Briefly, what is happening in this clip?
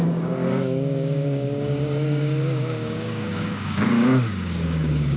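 Rally cars at full throttle on a gravel stage, one after another: engines held at high revs with quick gear changes, the pitch dropping sharply as each car goes by.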